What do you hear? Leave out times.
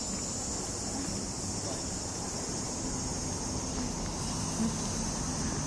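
Street traffic noise with cars going by.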